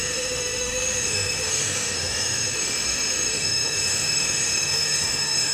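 Okuma lathe spindle spinning on a belt-driven test stand during break-in, a steady high-pitched whine of bearings and belt drive.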